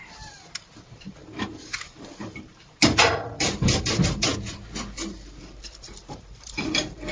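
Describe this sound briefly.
Scattered clicks, taps and scrapes of a screwdriver and pliers on a small electric motor's rotor as the copper winding wire is picked out.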